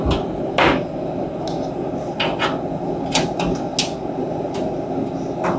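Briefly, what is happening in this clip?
Clicks and knocks of a USB plug and its cable being handled and pushed into a port on the back of a desktop PC's metal case.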